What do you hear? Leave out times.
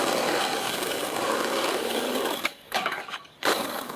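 Skateboard wheels rolling over pavement in long steady stretches, broken by about a dozen sharp clacks of the board popping and landing during tricks.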